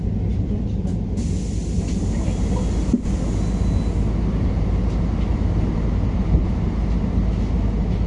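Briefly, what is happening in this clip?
Inside the cabin of a KAMAZ-6282 battery-electric bus under way: a steady low rumble of running and road noise with a faint hum.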